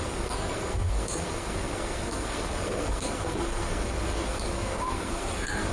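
A handful of faint, scattered computer mouse clicks as objects are selected and dragged, over a low background hum.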